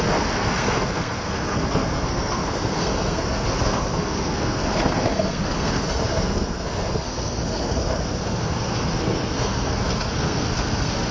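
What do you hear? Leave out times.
Van's RV-10 light aircraft rolling out on the runway after landing.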